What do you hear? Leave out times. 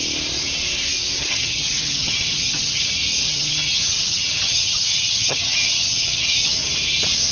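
Cicada chorus: a steady high hiss with a shrill ringing tone and rapid pulsing.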